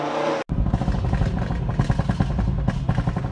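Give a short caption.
Stage 2 remapped Audi RS3's turbocharged five-cylinder engine through a sports exhaust.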